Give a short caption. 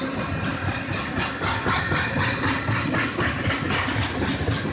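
Double-stack intermodal container train rolling past at close range, its steel wheels running loud and steady on the rails.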